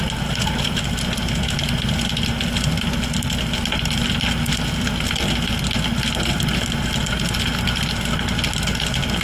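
Underwater ambience picked up by a submerged camera: a steady low rumble with many sharp, irregular crackling clicks scattered throughout.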